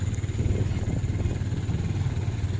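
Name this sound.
engine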